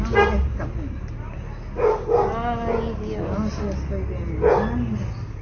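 A dog barking and yelping a few times, in short pitched calls, with quiet talking around it.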